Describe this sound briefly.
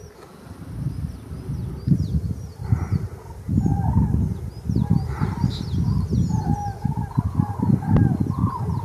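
A large flock of common cranes calling overhead, many rolling trumpeting calls overlapping.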